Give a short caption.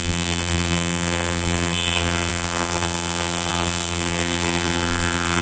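Traffic on a rain-wet street: a steady rumble of motorcycle and car engines going past.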